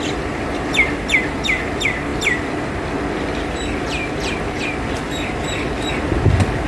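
A bird calling: a quick run of five falling chirps, then three more about two seconds later, over a steady low background hum. A low thump near the end.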